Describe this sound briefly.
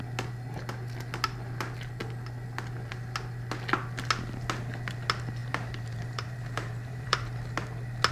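Long brewing spoon clicking and tapping irregularly against the side of a stainless steel brew kettle as the wort is stirred and a thick jalapeño-honey mixture is poured in, over a steady low hum.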